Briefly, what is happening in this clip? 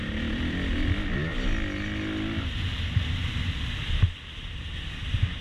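Onboard sound of a Honda CRF450 single-cylinder four-stroke motocross bike being ridden on a dirt track. The engine runs under changing throttle.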